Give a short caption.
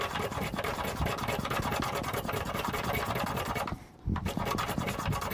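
Metal hand plane taking quick repeated strokes over a glued-up block of laminated wood strips, the blade shaving the surface flat to remove bandsaw marks. The shaving runs almost without a break.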